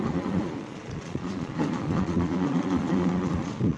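Copper magnet wire rustling and scraping as hands push coil turns into the slots of a pump motor's steel stator, over a steady low mechanical rumble.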